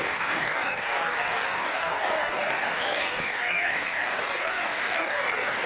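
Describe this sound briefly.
Studio audience applauding steadily, with faint voices calling out over the clapping.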